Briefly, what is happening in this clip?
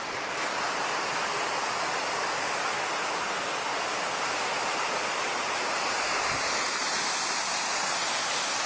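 Water running and splashing in a garden water channel and fountain: a loud, steady rush.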